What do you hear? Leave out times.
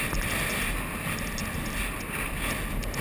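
Wind rushing and buffeting over the microphone of a GoPro camera carried by a polo rider moving at speed on horseback. A few sharp knocks cut through it.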